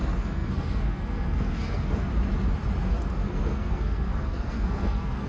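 Freight train cars rolling steadily past a grade crossing: a boxcar and then a centerbeam flatcar, with a steady, low noise of wheels on the rails, heard from inside a car.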